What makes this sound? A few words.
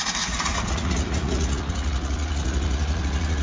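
woodchipper engine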